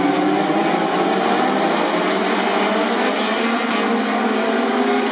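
A pack of Moto2 race bikes, Triumph 765 cc three-cylinder engines, running hard at speed, with several engine notes overlapping.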